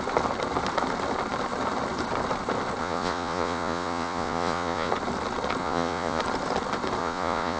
Sound effects > Other mechanisms, engines, machines
Rock Tumbler
Tumbler with small stones. Recorded with a TASCAM DR-05X.
Crush, Grind, Stone